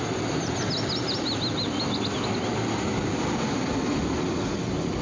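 Hino tank truck driving by on a road: steady engine and road noise. A quick run of high chirps sounds about a second in.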